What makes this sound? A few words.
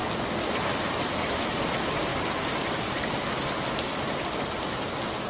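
rain sound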